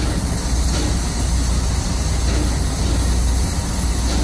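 Pt47 two-cylinder steam locomotive pulling slowly out with its train: slow, unevenly spaced exhaust chuffs over a steady low rumble.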